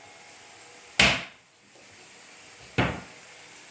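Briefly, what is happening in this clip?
Stainless steel pots and a pot lid clattering as the lid is pulled out from a stack of pans in a cupboard, the metal ringing briefly.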